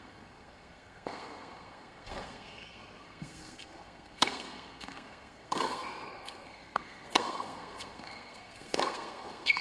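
Tennis rally on a hard court: a ball struck back and forth with racquets and bouncing, a sharp hit every second or so.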